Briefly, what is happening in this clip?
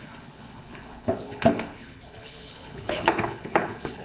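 Kitchen tap running into a plastic colander as chicken feet are rinsed and rubbed by hand.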